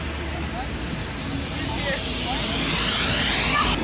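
Steady drone of an electric air blower keeping inflatable play structures inflated, with faint children's voices calling a few times.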